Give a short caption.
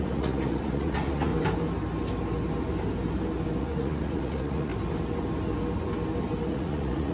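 Steady drone of the DMS-100 switch frames' cooling fans running.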